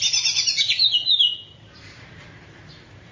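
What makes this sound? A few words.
leafbird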